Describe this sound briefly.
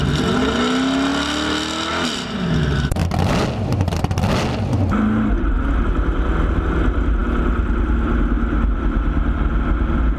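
V8 race-boat engines in several cut-together clips.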